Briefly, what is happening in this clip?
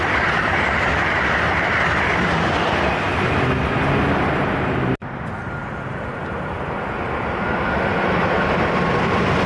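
Passenger trains approaching and running through a station: three separate passes, each building from a distant rumble to loud wheel-and-rail noise, with two abrupt cuts between them. In the last pass, a train of stainless-steel coaches rolls by close at speed.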